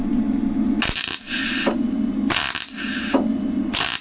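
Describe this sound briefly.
Electric arc welder tack-welding a key bit onto a steel rod.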